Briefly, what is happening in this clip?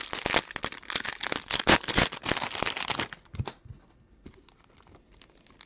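Foil Donruss Optic football card pack wrapper crinkling in four bursts as hands work at tearing it open. It resists because the seam is facing the wrong way.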